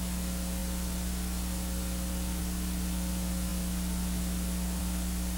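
Steady low electrical hum with faint hiss, unchanging throughout; no other sound.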